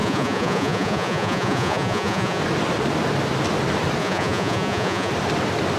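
Steady rushing ambient noise, even throughout, with no distinct events.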